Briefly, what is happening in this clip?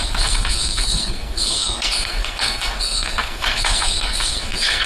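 Computer keyboard keystrokes: irregular quick clicks of keys being typed, over a high hiss that comes and goes.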